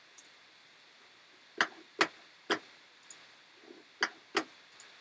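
Sharp, irregular clicks from someone working a desk computer, about seven of them, starting about one and a half seconds in.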